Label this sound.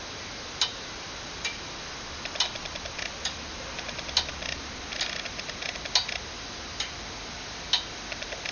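grandfather clock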